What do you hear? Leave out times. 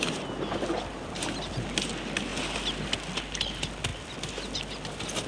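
A stick scraping and raking hot sand and ash over fish buried in the coals of a fire pit.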